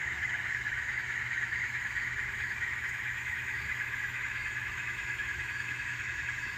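Steady diesel engine sound from the ESU LokSound decoder in an N scale Alco C420 high hood model locomotive, played through its tiny onboard speaker, as the locomotive moves slowly along the yard track.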